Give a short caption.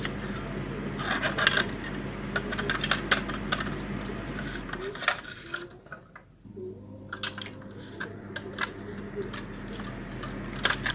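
Hands handling a plastic appliance housing and its power cord.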